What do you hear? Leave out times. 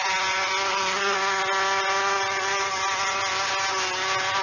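A housefly's buzz played from a smartphone's speaker by an on-screen fake-fly app.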